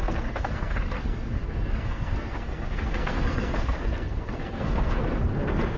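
Mountain bike riding down a rough trail: tyres on dirt and stones and the bike clattering over bumps, with many short knocks over a steady low rumble.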